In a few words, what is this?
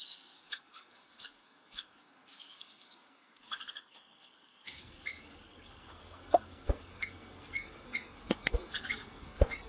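animal chirps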